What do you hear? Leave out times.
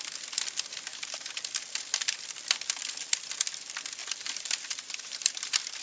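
Campfire of burning firewood crackling, with many quick, irregular sharp pops over a steady hiss.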